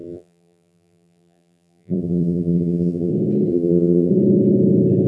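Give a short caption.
Recording of the Bloop, the underwater hydrophone sound sped up to be audible.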